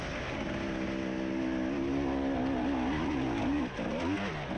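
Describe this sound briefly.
Enduro dirt bike engine under a rider's throttle.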